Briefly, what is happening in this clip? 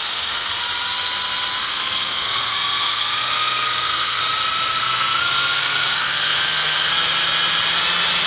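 Medium-size power drill whining as its motor speeds up slowly.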